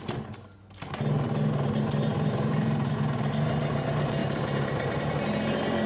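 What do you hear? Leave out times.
Yamaha TZM 150 single-cylinder two-stroke engine being started.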